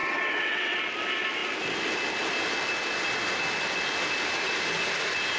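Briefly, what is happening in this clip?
O-scale model trains running past close by: a steady rushing rumble of wheels on the track and electric motors, with a faint steady high whine.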